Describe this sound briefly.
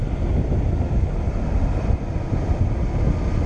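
Motorcycle riding steadily along a road, its engine running under heavy wind buffeting on the camera's microphone.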